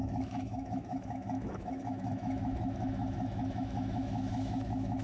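An engine idling steadily, with an even, rhythmic pulse several times a second.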